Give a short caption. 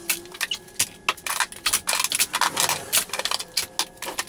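Tools and metal hardware clinking and clattering as they are handled and set down on a rolling tool cart and workbench: many short, light clicks and knocks in irregular runs.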